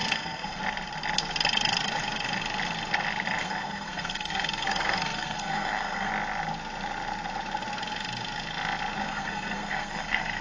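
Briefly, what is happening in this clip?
Off-road vehicle's engine running steadily while driving, with a steady whine and a few short knocks along the way.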